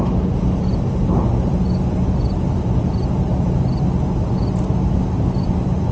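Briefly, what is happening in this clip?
Outdoor ambience: a steady low hum.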